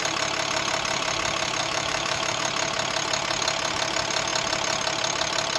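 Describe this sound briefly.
2008 Maxxforce DT466 inline-six turbo diesel idling steadily, with its belt tensioner broken.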